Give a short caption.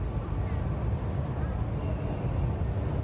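Steady rush of churning whitewater in the channel of an Intamin river rapids ride.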